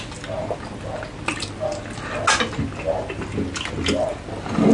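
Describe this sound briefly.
Eating sounds: scattered wet lip smacks, mouth clicks and chewing as two people eat soup and pounded yam by hand and lick their fingers.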